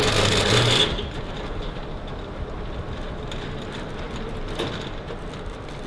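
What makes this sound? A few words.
roller shutter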